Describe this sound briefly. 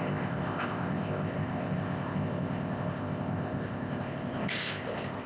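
Grocery store background with a steady hiss and a few sharp clatters of handled goods or a shopping cart.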